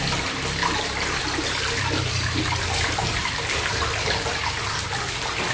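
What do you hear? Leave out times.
Steady hiss of running water in the background.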